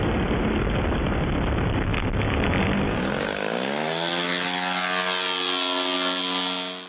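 Large-scale RC Carbon Cub's engine and propeller. For about three seconds a loud, rough blast of engine and wind noise. Then a clear engine note rises in pitch as the throttle opens for the go-around and holds a steady drone, until it drops away sharply near the end.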